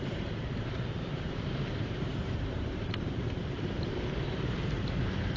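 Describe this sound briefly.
Low, steady rumble of a Honda Vario 125 scooter engine and the surrounding stop-and-go traffic while crawling through a jam.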